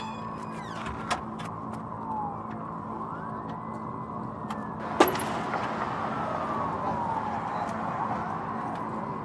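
Night street ambience: a steady hum with a distant siren slowly rising and falling, and a door banging shut about five seconds in.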